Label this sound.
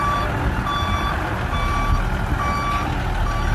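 reversing alarm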